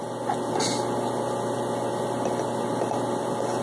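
Steady low electrical hum, with a few faint clicks and one sharper tick near the end.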